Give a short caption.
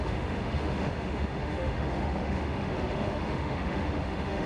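Freight train of open-top goods wagons rolling past close by: a steady, loud rumble with the clatter of wheels on the rails.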